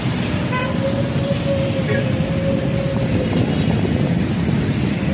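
Road traffic noise from a jammed road of trucks and cars: a steady rumble of engines, with a brief beep about a second in and a drawn-out steady squeal from about one and a half to three seconds in.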